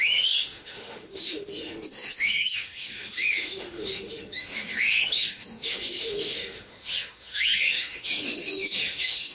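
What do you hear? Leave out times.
Fantail pigeons cooing over and over in low, rolling phrases, with high chirps from other birds mixed in and now and then a flutter of wings.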